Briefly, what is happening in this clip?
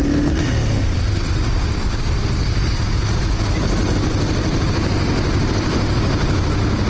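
Motorcycle engine running under way in traffic, with heavy wind rush over the microphone.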